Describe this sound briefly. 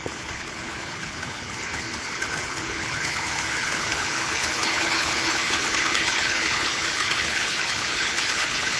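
Model train running on its track.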